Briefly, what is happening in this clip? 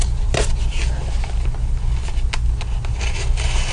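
Small paper cards being slid and pushed into the card slots of a fabric-lined zip-around wallet: soft rustling and paper-on-fabric scraping with a few sharp clicks and taps, over a steady low hum.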